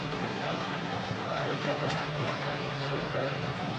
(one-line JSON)
{"title": "Cl., Bogotá, Colombia - Leonardellos Pizza", "date": "2021-05-13 14:31:00", "description": "Leonardelos pizza. Northwest of the capital. Double track corner. On 167th street. Traffic of cars and buses accelerating, a car alarm, horns, people's voices, fragments of people's conversations, truck engines, car whistles, and people unloading objects that appear to be restaurant material.", "latitude": "4.75", "longitude": "-74.06", "altitude": "2559", "timezone": "America/Bogota"}